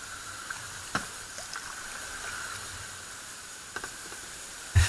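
Kayak paddling: faint paddle strokes and water drips, with a light knock about a second in. Near the end a sudden loud thump.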